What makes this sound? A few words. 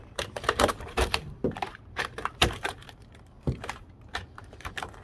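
broken radio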